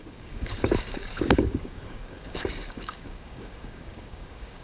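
Light water splashes and handling knocks close by, about four of them in the first three seconds, as wet hands come up out of the water and take hold of a lure, over a low steady wash of water.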